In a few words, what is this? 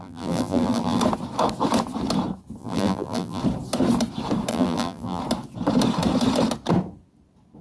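vacuum cleaner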